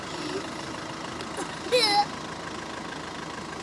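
Young children's voices: a single short, high-pitched squeal from a child about halfway through, with faint murmurs, over steady background noise.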